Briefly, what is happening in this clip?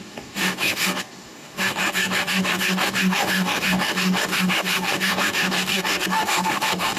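Hand saw cutting through bamboo in steady, rapid back-and-forth strokes, stopping briefly a few times.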